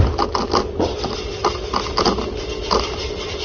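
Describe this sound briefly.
Young chicks pecking and scratching in wood-shaving bedding right beside the microphone: a scattered run of light clicks and rustles.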